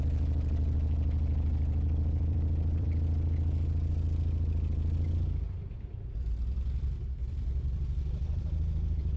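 Tracked tank driving and turning, its engine running loud and steady. About five and a half seconds in, the engine note drops and gets quieter.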